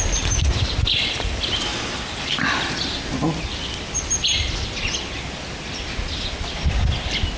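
Birds chirping here and there in the open air, short high calls over a faint background, with one falling call about two and a half seconds in. Low rumbles on the microphone come near the start and again near the end.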